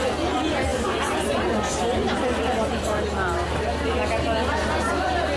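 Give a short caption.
Chatter of a crowd of visitors packed into an exhibition tent: many overlapping voices with no clear words, running steadily, over a constant low hum.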